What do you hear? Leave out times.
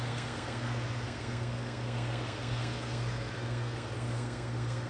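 An engine running steadily at the unloading of an otter trawler.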